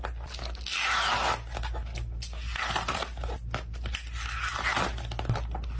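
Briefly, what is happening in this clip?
A thin coloured film crackling as it is peeled off the inside of a square bowl with tweezers, in a series of long pulls. A steady low hum runs underneath.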